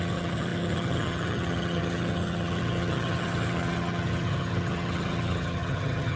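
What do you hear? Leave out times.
Antique farm tractor engine running steadily at a constant speed with a deep, even note.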